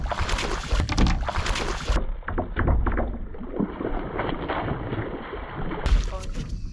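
Wind buffeting the microphone and a string of knocks and thumps on a bass boat's deck as a hooked bass is fought at the boat's side, with splashing as the fish leaps at the surface about three seconds in.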